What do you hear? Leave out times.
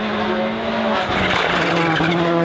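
Rally cars at full throttle on a stage, each engine note climbing and dropping sharply at every gear change as the car passes close by.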